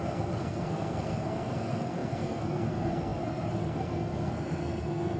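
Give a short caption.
Scania P270 street sweeper truck at work: engine and sweeping machinery running with a steady hum and a constant whining tone, its rotating brushes scrubbing grit along the curb.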